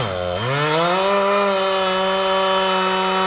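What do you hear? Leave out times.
Gas chainsaw cutting into a large tree trunk, running at high revs with the pitch sagging as the chain bites.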